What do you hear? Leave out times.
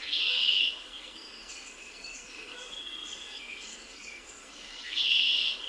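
Wild songbirds singing.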